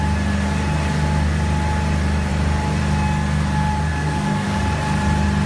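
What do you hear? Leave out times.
Twin petrol engines of a Magnum Marine 38 powerboat with BPM V-drives running steadily at speed: a deep, even engine drone with a rush of wind and water over it, and a steady high whine above the engine note.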